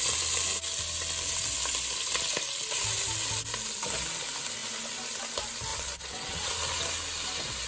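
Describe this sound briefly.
Raw ground beef sizzling in hot olive oil in a nonstick pot as it starts to brown, stirred and broken up with a wooden spatula. The sizzle is loudest just after the meat goes in and slowly dies down.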